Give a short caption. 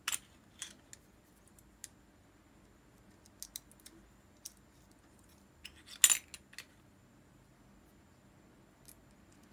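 Small metal parts of an Ambassadeur 2500C baitcasting reel clicking and clinking as the reel is handled, in irregular sharp clicks with a few louder clacks.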